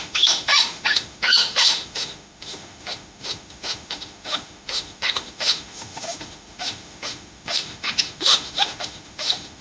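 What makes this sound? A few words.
parrot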